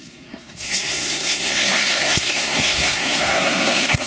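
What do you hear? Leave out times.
Wind rumbling on the microphone.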